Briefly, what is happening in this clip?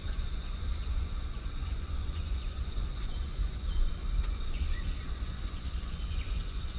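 Forest insects buzzing as one steady high-pitched drone.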